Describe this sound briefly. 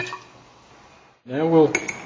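A few light clinks and knocks of a hydrometer test jar and its plastic base being handled.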